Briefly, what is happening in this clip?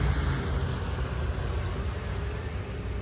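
A group of snowmobiles riding past one after another, their engines running continuously and swelling and fading as each sled passes, the pitch bending up and down.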